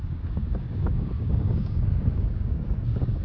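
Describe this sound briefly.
Airflow buffeting the camera microphone in paraglider flight: a steady, low rumbling wind rush, with a faint wavering whistle now and then.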